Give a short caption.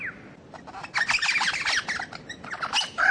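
Bird-of-paradise calling.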